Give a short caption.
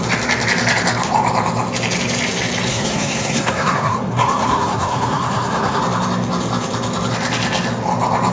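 Manual toothbrush scrubbing teeth in a wet, foamy mouth.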